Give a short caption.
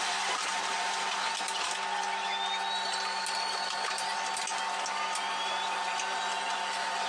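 Oslo metro train running along the track: a steady mechanical hum with a few held tones, broken by a stream of sharp clicks and knocks from the wheels on the rails.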